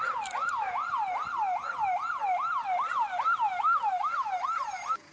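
Ambulance siren on its fast yelp setting: a loud wail sweeping up and down about three times a second. It cuts off suddenly near the end.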